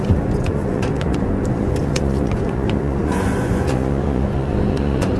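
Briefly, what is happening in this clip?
Steady engine drone with an even hum, like a vehicle running at idle, under a rushing wind noise and scattered sharp ticks.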